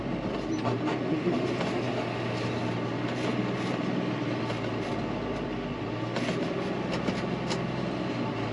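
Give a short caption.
John Deere tractor engine running steadily, heard from inside the cab, with a few short rattles and knocks from the tractor and its front loader as it carries a round bale.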